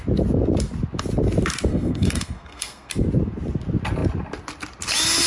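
Cordless drill-driver on a circuit-breaker terminal screw: clicking and ratcheting with handling knocks, then near the end the motor runs steadily for about a second and a half.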